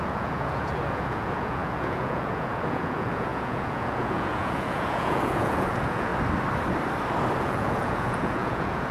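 Steady rumble of road traffic, with a short sharp click just after the start.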